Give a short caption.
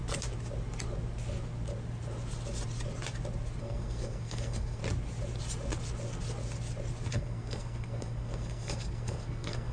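Trading cards being sorted by hand: faint, scattered clicks and slides of card stock against card stock, over a steady low hum.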